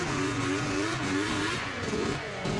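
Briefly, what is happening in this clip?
Two-stroke snowmobile engine under way, revving up and down constantly so that its pitch keeps rising and falling.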